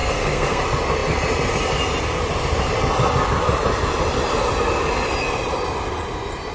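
A passenger train's coaches rolling past close by, a steady loud rumble and rattle of wheels on the rails. It fades away about five and a half seconds in as the tail of the train goes by.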